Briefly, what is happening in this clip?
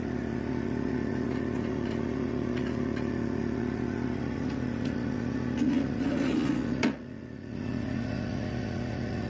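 Disco DSC141 wafer-processing machine running: a steady mechanical hum with a regular pulse.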